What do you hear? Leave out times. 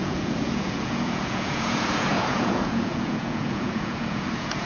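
A group of motorcycles riding past one after another in slow street traffic, mixed with passing cars. Their engines hum steadily, with several swells as vehicles go by.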